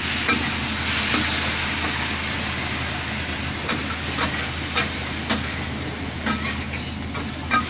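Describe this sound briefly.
Horumon (beef offal) sizzling as it cooks, a steady frying hiss broken by frequent sharp clicks and taps of metal utensils.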